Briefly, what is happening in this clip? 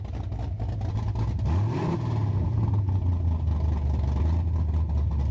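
A car engine running hard under acceleration.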